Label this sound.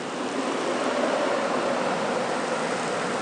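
ambient noise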